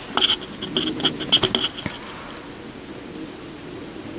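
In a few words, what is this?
makeup brush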